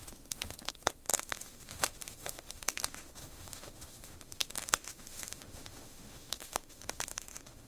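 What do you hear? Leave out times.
Blocks of gym chalk being snapped and crushed by hand into a heap of chalk chunks and powder: crunchy, irregular crackling with frequent sharp snaps.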